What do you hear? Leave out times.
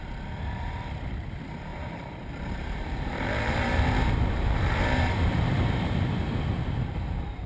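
Dirt bike engine, heard from the rider's helmet, pulling hard under throttle with pitch rising and falling.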